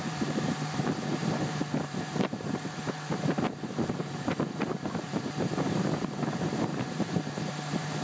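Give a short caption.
Motorboat engine running steadily at towing speed, a constant low hum, with wind buffeting the microphone.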